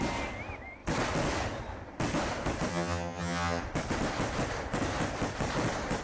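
Vedikettu fireworks barrage: a dense, unbroken run of loud firecracker bangs, many sharp reports a second running into each other. A wavering whistle sounds through the first second.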